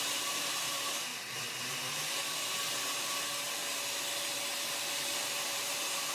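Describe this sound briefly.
Countertop blender puréeing tomato, onion and garlic, the motor running loud and steady.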